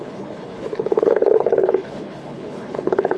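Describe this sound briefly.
A string of short, high, bending chirp calls from monkeys.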